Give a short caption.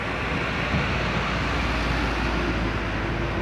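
Road traffic driving over a level crossing: motorcycles, cars and trucks moving across the rails in a steady stream.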